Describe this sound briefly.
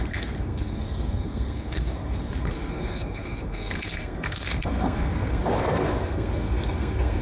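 Aerosol spray-paint can hissing in several short bursts against a wall.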